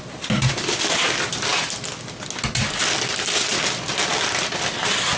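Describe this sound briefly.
Foam packing end caps and cardboard box rustling, scraping and crinkling as they are handled and pulled apart, with the crinkle of a plastic bag.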